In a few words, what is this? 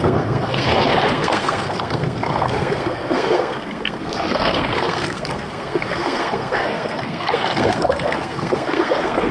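kayak paddling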